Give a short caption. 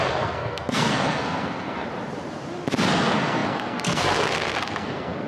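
Display-grade (1.3G) aerial firework shells bursting overhead.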